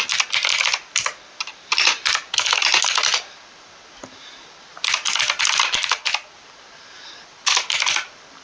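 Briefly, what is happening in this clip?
Mechanical keyboard being typed on.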